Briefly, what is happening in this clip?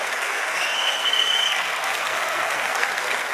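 A large congregation applauding steadily, with a few voices calling out over the clapping.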